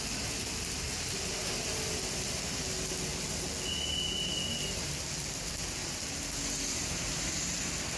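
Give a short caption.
Stir-frying fried rice in a wok: a metal ladle and spatula clank and scrape against the wok in quick, irregular strokes over a sizzling hiss.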